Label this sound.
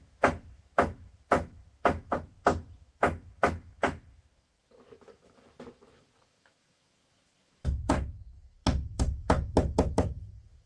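hammering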